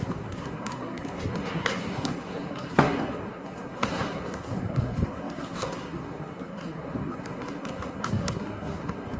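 Copper magnet wire being pulled and threaded by hand through the slots of a plastic motor stator: scattered small clicks and rustles, with a louder scrape about three seconds in.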